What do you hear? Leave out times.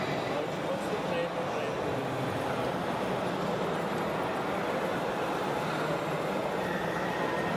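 Steady din of radio-controlled model construction vehicles running, mixed with indistinct voices.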